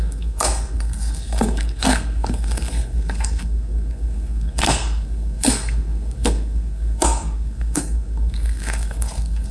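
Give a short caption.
Thick, fluffy slime with small beads mixed in, kneaded and stretched by hand in a glass dish: irregular sharp sticky pops and crackles, about a dozen, as the slime pulls apart and folds over. A steady low hum runs underneath.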